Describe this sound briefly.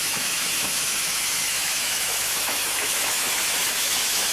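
Steam locomotive running with a steady hiss of steam and the clatter of its wheels and rods on the rails.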